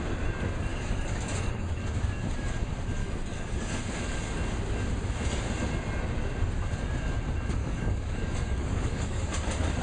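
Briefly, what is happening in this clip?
Double-stack intermodal well cars rolling past close by: a steady rumble of steel wheels on rail with clickety-clack as the wheels cross rail joints.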